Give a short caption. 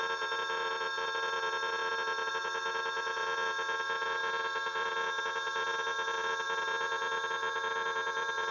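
Federal Signal Thunderbolt 1003B civil defense siren sounding a loud, steady tone at full speed.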